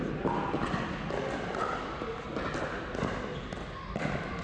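Pickleball paddles hitting plastic balls and balls bouncing on the court: many sharp pops at irregular intervals, with a murmur of voices underneath.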